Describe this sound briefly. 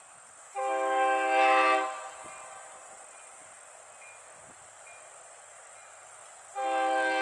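Train horn sounding two long blasts.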